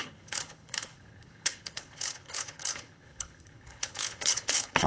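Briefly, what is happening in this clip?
10 mm socket ratchet wrench clicking in quick runs of clicks while the battery hold-down bolts are loosened, with metal clinks and knocks between the runs.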